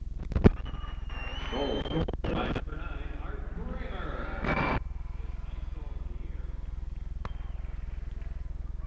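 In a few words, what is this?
voices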